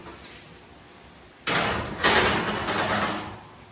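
A wall oven being opened and a foil-lined baking pan pushed onto its metal rack: a scraping, rattling slide of metal in two pushes, starting about one and a half seconds in and lasting under two seconds.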